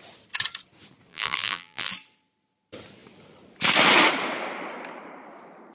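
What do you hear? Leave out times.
Saiga-12 semi-automatic 12-gauge shotgun: a run of short metallic clicks and clacks as the gun is handled.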